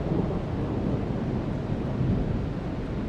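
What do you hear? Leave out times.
A roll of thunder over steady rain.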